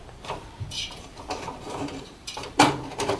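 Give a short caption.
Scattered small clicks, taps and scrapes of hands working a wire into the screw terminals of a contactor in an electrical control cabinet.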